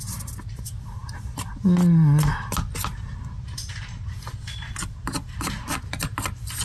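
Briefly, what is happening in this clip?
A spoon scraping and pressing into packed cornstarch in a plastic tub, giving short crisp crunches and squeaks.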